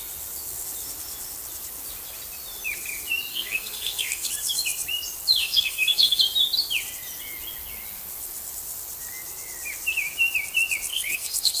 Soundscapes > Nature
Morvan Grillons juin25
Quiet summer forest ambiance near Morvan, Bourgogne, France. Cicadas / crickets and some birds : blackcap, eurasian linnet, chiffchaff. Some light wind and a few bees. 2 x EM272 mics in a kind of AB stereo July 2025
forest, nature, morvan, grillons, summer, orthoptera, cicadas, field-recording, insects, birds, crickets